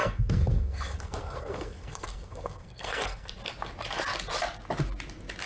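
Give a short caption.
Trading card hobby box being torn open by hand: wrapper and cardboard tearing and crinkling in short bursts.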